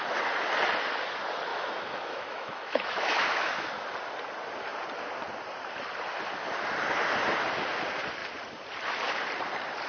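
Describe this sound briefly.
Small waves breaking and washing up a sandy beach.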